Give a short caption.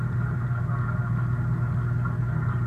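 Dishwasher running its wash cycle, heard from inside the tub: the circulation pump motor hums steadily under a constant hiss of water spraying onto the dishes.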